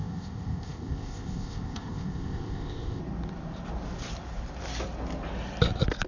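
Light rustling and handling noises over a steady low rumble, then a few sharp clicks and knocks about five and a half seconds in.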